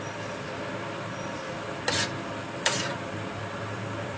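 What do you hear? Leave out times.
Three short, sharp clicks of thin plastic pudding cups being knocked as cubes of grass jelly are dropped into them, over a steady low hum.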